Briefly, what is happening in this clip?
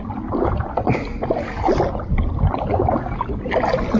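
Double-bladed kayak paddle dipping into calm water, stroke after stroke, with water splashing and dripping off the blades.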